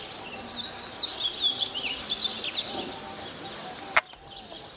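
Many birds chirping and twittering together, a busy run of short, quick high calls. A single sharp click about four seconds in, after which the chirping briefly thins.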